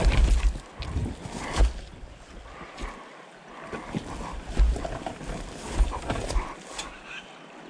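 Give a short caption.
Irregular scuffs, knocks and thumps of boots and a motorcycle being moved over rocks and scrub on a riverbank, over the steady rush of a shallow river.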